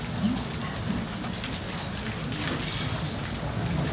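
A metal chain of office clinking as it is handled, with scattered light clicks and one brief bright metallic clink about three seconds in, over a low murmur in the hall.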